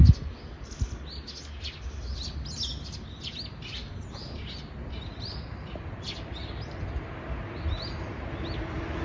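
Small birds chirping, many quick short high calls overlapping one another, thinning out and stopping about seven and a half seconds in. A short low thump comes at the very start.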